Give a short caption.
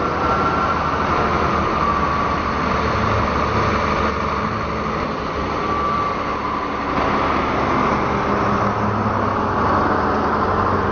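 Large Schlüter diesel tractors driving slowly past one after another, their engines running steadily.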